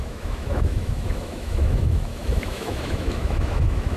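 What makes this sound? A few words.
sailboat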